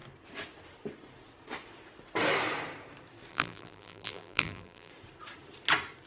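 Hand tools and gloved hands handling the insulated refrigerant tubing on the back panel of an ice machine: a short rasping scrape about two and a half seconds in, followed by several sharp clicks and knocks.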